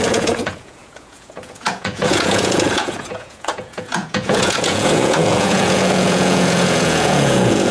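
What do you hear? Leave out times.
Suzuki 9.9 hp two-stroke outboard running in a test tank.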